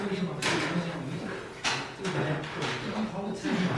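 Several people talking at once in groups, their voices overlapping in a large hall, with a couple of short, sharp handling noises, the clearest about half a second in and just before the two-second mark.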